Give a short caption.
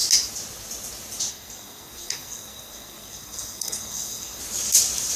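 Small side cutters snipping at a thin green polyurethane drive belt.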